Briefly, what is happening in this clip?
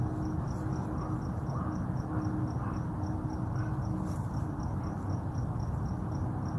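Cricket chirping steadily outdoors at night, a high, evenly repeated chirp, over a steady low rumble.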